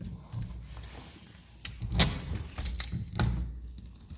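Keys jangling and clinking, with several sharp clicks and knocks between about two and three and a half seconds in, at a locked door.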